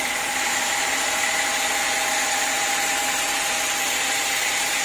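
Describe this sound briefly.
Homemade band sawmill running.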